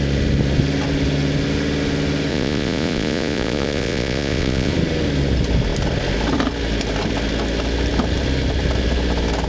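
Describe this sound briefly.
Vauxhall Frontera 4x4's engine running while the vehicle drives over a rough off-road track. The pitch rises and falls a few times, and there are a few faint knocks.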